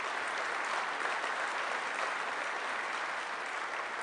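Audience applauding steadily, the clapping beginning to fade near the end.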